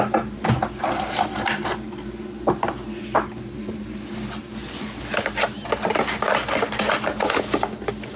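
Hands handling a cardboard trading-card box and its packaging: an irregular string of light taps, clicks and scrapes, busiest in the second half, with a couple of sharper knocks near the end.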